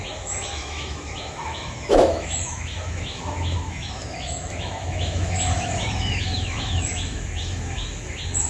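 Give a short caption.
Background bird chirping.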